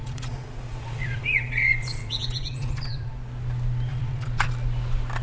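A bird chirping in a short run of quick rising and falling calls about half a second in, over a steady low hum. A few sharp clicks come near the start and again in the second half.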